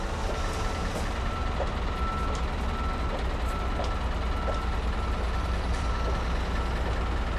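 Pedestrian crossing beeper bleeping steadily at a little under two beeps a second, signalling that pedestrians may cross, over the low steady rumble of traffic idling at the red light.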